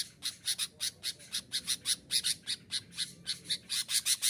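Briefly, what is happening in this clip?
Sooty-headed bulbul singing nonstop: a fast, almost unbroken run of short, high notes.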